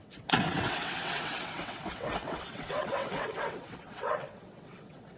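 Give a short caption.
A dog jumps off a wooden dock into the sea.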